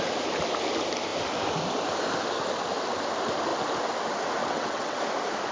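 Steady rush of river water flowing over a stony riffle, even and unbroken.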